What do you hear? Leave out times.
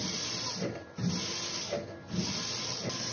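AnaJet mPower direct-to-garment printer printing onto a T-shirt.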